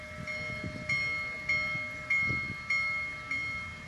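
A railroad bell ringing steadily, about one strike every 0.6 seconds, each strike ringing on and fading before the next. It grows louder about a second in, as the steam locomotive approaches.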